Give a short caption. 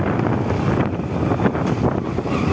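Motorcycle engine running while the bike rides along at road speed, with heavy wind rush on the microphone. The engine note climbs slowly a few times as the bike accelerates.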